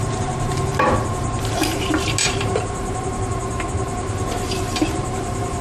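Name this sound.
cordless screwdriver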